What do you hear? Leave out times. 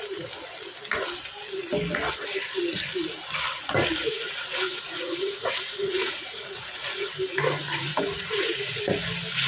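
Raw chicken pieces and diced onion frying in oil in a pan, a steady sizzle, while a plastic spatula stirs them with scattered sharp knocks and scrapes against the pan.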